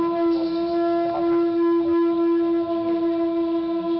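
Conch shell trumpet blown in one long, loud, steady note.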